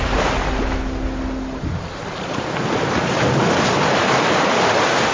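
Sea ambience of waves and wind. A boat engine's steady hum cuts off about two seconds in, then a wash of wave noise swells, peaks near the end and fades.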